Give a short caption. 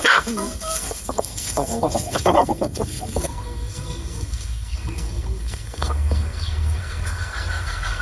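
Domestic chickens clucking.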